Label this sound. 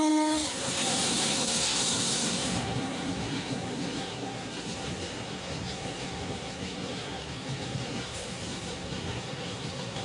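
freight train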